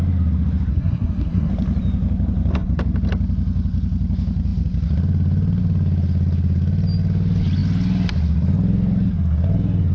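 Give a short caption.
ATV engine running steadily under load as the quad rides through shallow muddy water.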